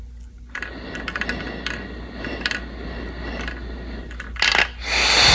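Slow inhalation through a Voldyne incentive spirometer: a faint airy hiss with many small clicks and rattles from the plastic device. Near the end there is one sharp click, then a louder rush of breath.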